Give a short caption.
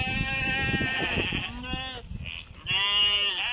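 Goats bleating, about five drawn-out, wavering bleats, some overlapping.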